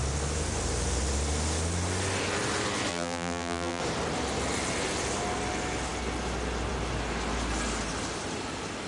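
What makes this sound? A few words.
train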